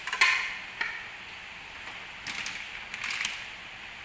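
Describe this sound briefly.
Dishes and plastic kitchenware being handled on a counter.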